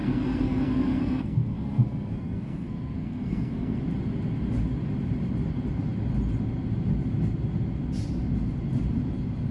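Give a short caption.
Inside an ALn 668 diesel railcar on the move: a steady drone of its underfloor diesel engines mixed with wheel and rail noise.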